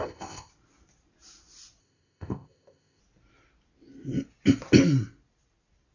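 A man coughing and clearing his throat, loudest about four and a half seconds in. Between the coughs comes light rustling of thick cardboard game sheets being handled.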